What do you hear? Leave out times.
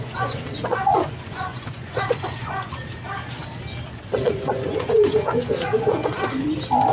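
Newly hatched chicks peeping in many short, high chirps, while a broody hen clucks in lower repeated notes as her chicks are taken from the nest.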